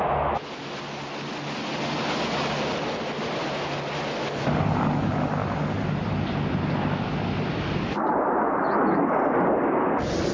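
Military vehicle and jet noise cut together from several shots: steady hovercraft landing-craft engine noise at first, then a deep rumble through the middle, and jet aircraft noise near the end. The sound changes abruptly at each cut.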